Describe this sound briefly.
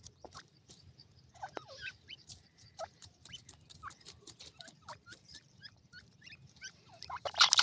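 Grey francolins calling.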